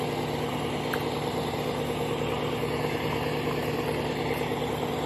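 Small outboard motor idling steadily, an even low hum that does not change.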